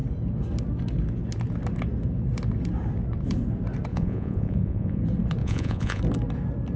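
Plastic wrapper of a convenience-store onigiri crinkling in the hands, with many short crackles scattered throughout, over a steady low background hum.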